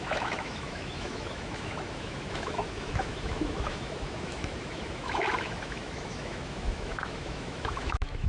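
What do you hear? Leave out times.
Shallow stream water sloshing and splashing in short, scattered bursts as someone wades and moves their hands through it along the bottom, over a steady hiss of flowing water.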